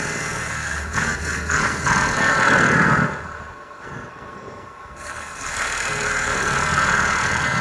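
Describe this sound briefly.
A 75-degree bowl gouge rough-cutting the bottom of a spinning Bradford pear bowl on a wood lathe, peeling off long ribbons of shavings. There are two long cutting passes, each growing louder, with a short pause between them, over the steady hum of the lathe's motor.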